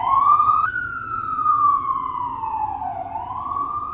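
Really loud emergency vehicle siren wailing, its pitch sweeping slowly up and down: a short rise, a long fall lasting about two seconds, then a rise again near the end.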